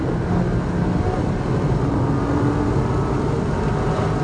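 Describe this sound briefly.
Car engine running hard at high revs on a race track, heard from inside the cabin with road and wind noise.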